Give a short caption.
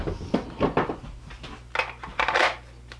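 Tools and metal parts clattering and knocking as someone rummages through shelves and bins, an irregular string of knocks, rattles and rustles.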